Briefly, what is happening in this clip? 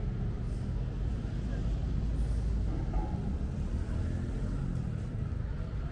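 Street ambience with a car passing close by.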